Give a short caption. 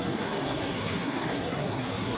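Spindle hydraulic rotary veneer peeling lathe running, turning a pine log against its knife to peel thick veneer.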